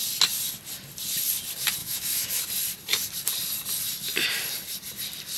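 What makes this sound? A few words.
scraping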